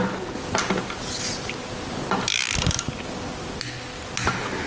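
Ratchet wrench clicking as the oil pressure sender adapter is tightened into the crankcase: a quick run of rapid ratchet clicks about half-way through, with a few single sharp clicks before and after.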